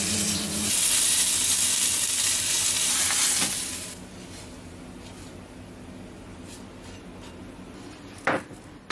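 Scrambled eggs sizzling in a frying pan while a spatula stirs them. The sizzle stops about three and a half seconds in, when the eggs are tipped out onto a plate. It is followed by a quieter stretch and a single sharp knock near the end.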